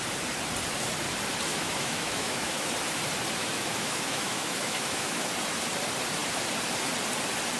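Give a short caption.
Heavy rain falling steadily.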